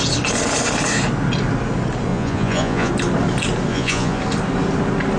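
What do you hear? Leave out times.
Close-up eating sounds from a person eating tteokbokki.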